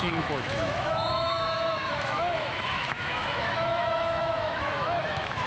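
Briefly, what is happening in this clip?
Din of a big hall full of indoor volleyball games: volleyballs thumping as they are struck and bounce on the courts, over a steady mix of players' and spectators' voices, with brief high-pitched tones now and then.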